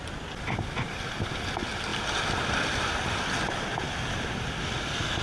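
Sea waves washing and breaking against jetty rocks, with wind on the microphone. A few short, sharp clicks come between about a half and three and a half seconds in.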